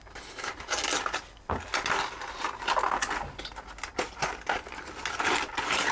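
Plastic lure packaging being cut and pried open with a knife: irregular crinkling of plastic with scattered clicks and scrapes.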